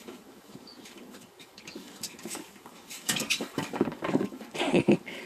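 Pit bull puppy's paws and claws knocking and scraping on a glass patio table and chair as she scrambles down with a toy football. A run of clicks and scrapes starts a little past halfway, with one sharp knock, the loudest sound, about four and a half seconds in.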